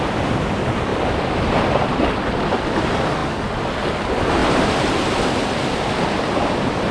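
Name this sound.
ocean waves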